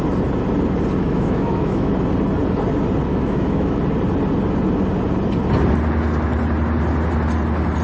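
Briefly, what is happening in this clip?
Steady cabin noise of an Airbus A320-214 in cruise, from the engines and the airflow, heard from inside the cabin over the wing.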